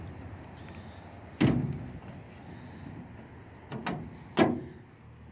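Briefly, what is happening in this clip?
Lid of a pickup's bed-mounted gas-tank box being handled and shut.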